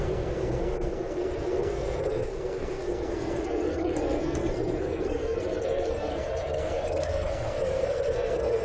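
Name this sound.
rain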